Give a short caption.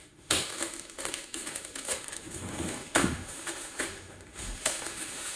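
Plastic shrink-wrap being peeled off a cardboard box and crumpled, crinkling and crackling.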